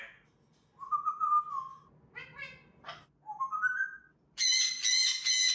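Parrots whistling and calling: a steady whistle, short chattering notes, then a rising whistle, followed near the end by three loud, harsh squawks.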